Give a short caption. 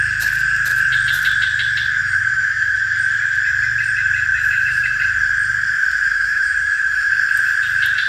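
Night insect chorus: a continuous high, steady drone.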